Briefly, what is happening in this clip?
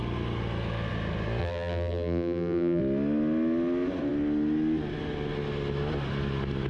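Honda CRF150R's four-stroke single-cylinder engine revving under hard acceleration. It rises in pitch several times and falls back each time the throttle closes.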